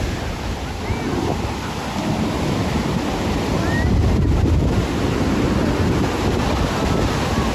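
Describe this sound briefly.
Ocean surf breaking and washing up the sand, with wind rumbling on the microphone and faint voices of people on the beach.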